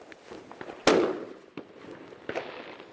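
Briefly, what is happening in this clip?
Fireworks and firecrackers going off.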